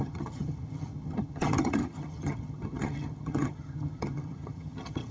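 Plastic interior trim panel on a Jeep Wrangler JL's cargo area being pulled off by hand, its push-in retaining clips letting go with a sharp snap about one and a half seconds in. Fainter clicks and knocks follow, and another snap comes at the very end.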